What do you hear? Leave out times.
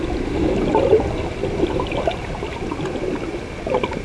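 Muffled underwater sound from a camera held below the surface: a steady rushing, gurgling wash of water with a faint constant whine above it and a few small clicks.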